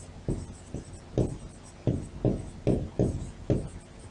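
A pen writing on an interactive board: a run of short, quiet taps and strokes, about two or three a second.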